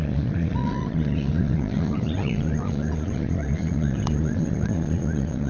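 Outdoor ambience: a steady low rumble with many faint scattered chirps. A short high whistle-like squeak comes about half a second in, and a thin, steady high tone begins about one and a half seconds in.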